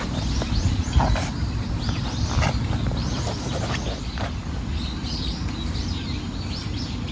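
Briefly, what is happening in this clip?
Small birds chirping again and again in quick short calls over a steady low background rumble.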